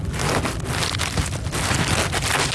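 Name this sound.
grass rustling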